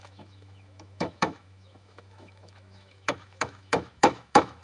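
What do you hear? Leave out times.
Wood being hammered.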